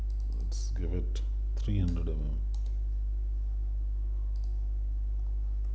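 Clicks of a computer mouse, several in the first couple of seconds and one more later, over a steady low electrical hum.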